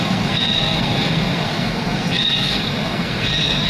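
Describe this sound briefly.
High-pitched animal calls.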